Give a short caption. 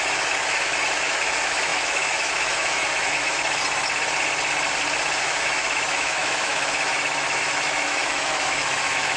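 IMT 542 tractor's diesel engine running steadily at about 1800 rpm under ploughing load in first gear, heard from inside the cab.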